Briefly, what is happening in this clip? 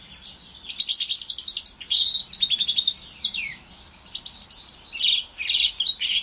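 A four-month-old house finch × Timbrado canary hybrid (mule) is singing in long phrases of rapid, high twittering notes.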